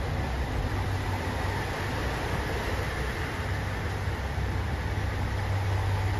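JR Shikoku 2700 series diesel express train moving slowly along a station platform. Its engines give a steady low drone over rolling noise, growing a little stronger about four and a half seconds in.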